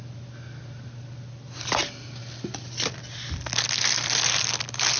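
Crinkly plastic packaging of a Mylar rescue blanket being handled, crinkling from about three and a half seconds in and louder near the end. A single sharp click comes a little before the crinkling starts.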